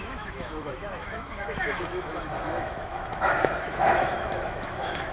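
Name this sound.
voices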